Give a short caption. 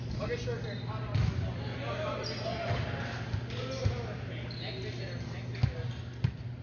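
Echoing voices of volleyball players talking and calling across a gym.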